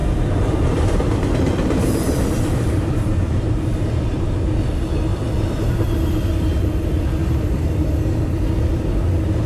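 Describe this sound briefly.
Norfolk Southern intermodal freight train passing at close range.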